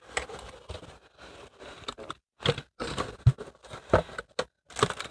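Cardboard mailer box opened by hand, its flaps scraping and the clear plastic bags of supplies inside crinkling, with a few sharp knocks along the way.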